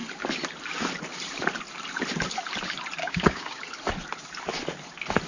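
Footsteps of a hiker on the trail, irregular strikes about once a second, over a faint trickle of running water.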